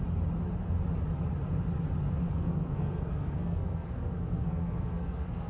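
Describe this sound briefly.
Cabin sound of a 2011 Chevrolet Traverse's 3.6-litre V6 accelerating on the road.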